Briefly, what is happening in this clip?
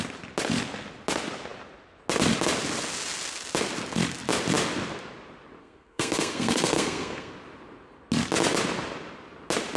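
Fireworks display firing a rapid series of sharp bangs as shots launch and burst overhead.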